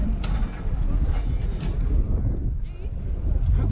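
Wind buffeting a helmet-mounted action camera's microphone, a heavy, steady rumble, with a few short clicks and faint voices of people nearby.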